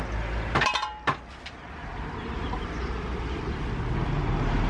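An aluminium pot lid clinks with a short metallic ring about half a second in, followed by a second lighter click, over a steady low rumble.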